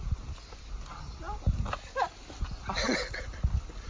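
Short, scattered calls from a mixed flock of peafowl and Muscovy ducks crowding round to be fed, with a louder call about three seconds in. Low wind buffets the microphone.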